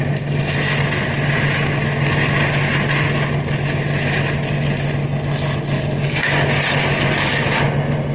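Plastic bag rustling and crinkling as flour is shaken out of it into a steel mixing bowl, louder for a moment about six and a half seconds in, over a steady low hum.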